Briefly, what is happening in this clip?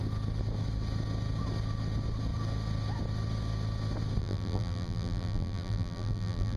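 Ski boat's engine running at a steady drone while towing a water skier, with wind buffeting the microphone.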